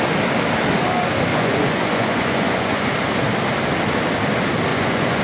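Fast-flowing floodwater rushing and churning in a steady, unbroken noise.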